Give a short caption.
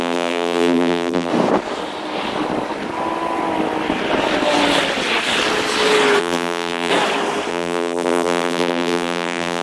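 Wind buffeting the microphone over the hum of traffic.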